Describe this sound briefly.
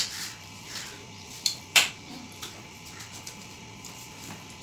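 Hands scooping rice and curry off metal plates: scattered sharp clinks and scrapes of fingers against the metal.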